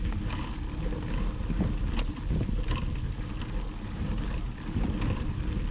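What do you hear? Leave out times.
Mountain bike riding over a dirt trail: a steady wind rumble on the microphone, with scattered sharp clicks and rattles from the bike jolting over bumps.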